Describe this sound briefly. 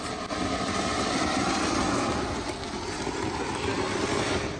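Ground fountain firework spraying sparks with a steady, crackling hiss.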